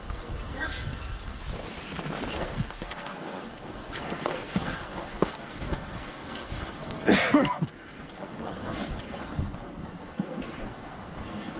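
Wind buffeting the microphone and skis hissing and scraping over packed snow while skiing downhill. A short call from a voice about seven seconds in.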